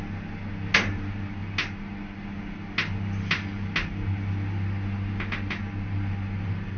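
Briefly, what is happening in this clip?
Otis inverter-driven passenger lift travelling down: a steady low hum with a rushing sound, and a scattered run of sharp clicks and knocks from the car as it descends.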